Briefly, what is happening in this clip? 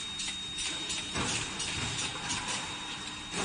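Forge-shop machinery running: an induction bar-heating furnace and a mechanical forging press. A thin steady high whine runs under a continuous mechanical din, with frequent clanks and knocks from billets and the press.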